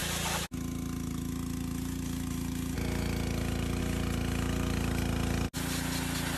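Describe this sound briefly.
Pressure washer running with a steady pump hum while its water jet hisses against a tractor engine and frame.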